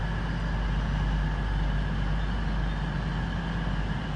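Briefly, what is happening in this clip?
Electric passenger trains running through a station: a steady low rumble and hum.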